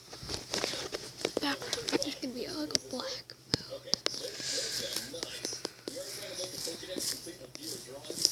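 Indistinct voices talking in the background, too unclear to make out words, with scattered sharp clicks and taps.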